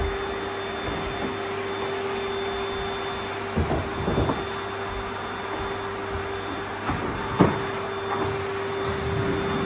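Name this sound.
motor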